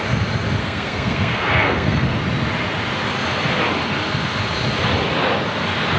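Boeing 737-800's twin CFM56-7B turbofan engines at takeoff thrust during the takeoff roll and lift-off, a steady rumble of jet noise.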